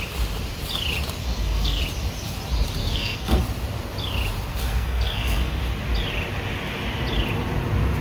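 A bird repeats a short call that slides down in pitch, about once a second, over a low, uneven rumble.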